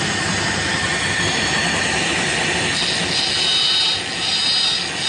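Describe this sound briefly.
Multi-speed bandsaw with a 3/4-inch blade cutting through thick layered plywood, a continuous sawing noise over a steady high tone from the running saw.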